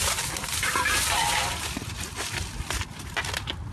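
Thin plastic grocery bag rustling and crinkling as hands rummage through it, loudest in the first two seconds and then thinning to scattered crackles.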